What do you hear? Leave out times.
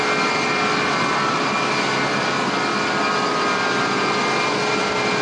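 Jet engines of Air Force One, a four-engine Boeing VC-25A (747), running at idle on the ground: a steady jet hiss with a constant hum and a faint whine that slowly falls in pitch.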